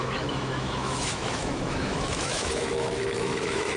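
Southern elephant seal colony on the shore: a steady wash of surf and wind, broken by two loud, rasping seal bellows about a second and two and a half seconds in, with faint kelp gull calls.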